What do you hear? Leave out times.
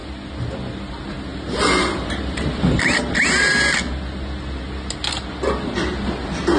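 Cordless drill-driver running in short bursts on the screws of a sheet-metal panel, its motor whine rising in pitch as it spins up: two main runs and a shorter one between them.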